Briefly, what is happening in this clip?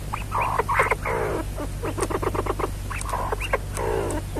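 Chukar partridge calling over and over, faint.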